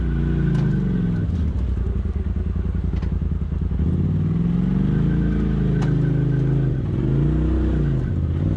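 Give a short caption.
Polaris RZR side-by-side's engine at low speed, its pitch rising and falling again and again as it is throttled up and over rocks, with a few sharp knocks along the way.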